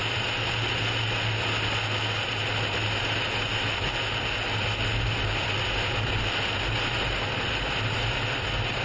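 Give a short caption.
Inside a car at highway speed: engine, tyre and wind noise.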